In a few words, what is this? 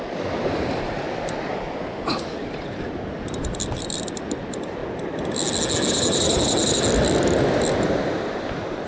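fishing reel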